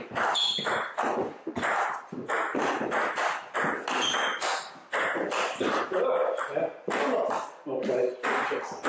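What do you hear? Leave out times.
Table tennis rallies: the ball clicking back and forth off the bats and bouncing on the table in quick runs, with short pauses between points.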